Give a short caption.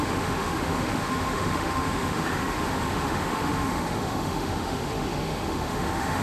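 Fire truck's diesel engine idling up close, a steady roar with a constant whine on top.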